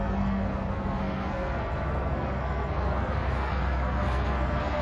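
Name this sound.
background noise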